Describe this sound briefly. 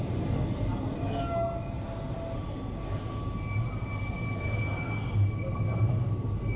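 Metro train pulling out of an underground station and accelerating away: its motors whine in tones that rise in pitch as it gathers speed, over a steady rumble of wheels on the rails.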